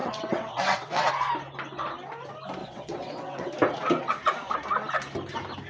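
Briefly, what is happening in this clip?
Chickens clucking as they feed, over many short taps of beaks pecking rice from metal basins.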